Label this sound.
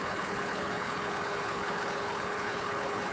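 engine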